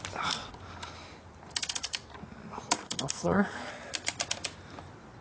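Ratchet-head torque wrench clicking in four quick bursts as it is swung back between strokes, tightening an exhaust mounting bolt.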